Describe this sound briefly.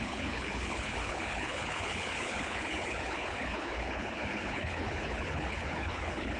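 Heavy rain pouring down steadily in a thunderstorm, a constant even hiss.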